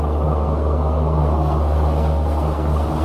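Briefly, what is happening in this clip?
Steady low engine drone holding one unchanging pitch.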